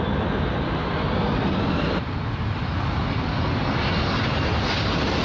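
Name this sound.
jet airliner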